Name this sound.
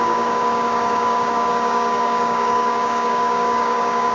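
hum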